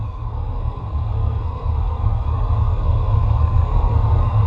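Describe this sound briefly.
Flight-deck noise of a Boeing 727 in low-level flight.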